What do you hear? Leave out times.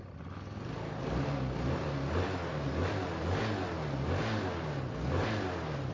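Yamaha Cygnus scooter's single-cylinder four-stroke engine, just fitted with a full performance kit, running and revved again and again by twisting the throttle, its pitch rising and falling in quick blips.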